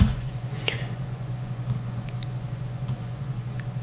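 A few faint, scattered computer mouse clicks, the loudest near the start and about a second in, over a steady low hum.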